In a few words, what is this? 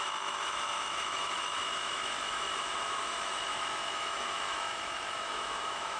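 outboard motor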